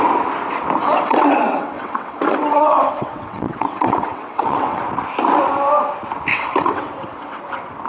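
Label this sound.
tennis ball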